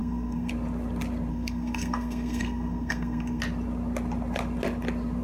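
Cloud slime being squeezed and pressed into a clear plastic tub: scattered small clicks and crackles, with two sharper clicks a little after four and five seconds in, over a steady low hum.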